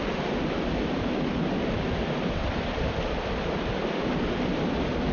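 Steady rush of river water running past, with wind rumbling on the microphone.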